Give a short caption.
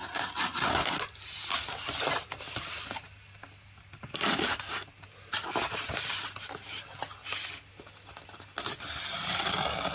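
A cardboard shipping box being opened by hand: packing tape and cardboard tearing, with cardboard crinkling and rustling as it is handled, and a few sharp clicks.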